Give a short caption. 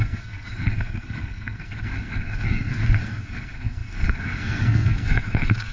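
Skis scraping and chattering over wind-crusted snow, with wind buffeting the microphone as a steady rumble and irregular louder scrapes and knocks.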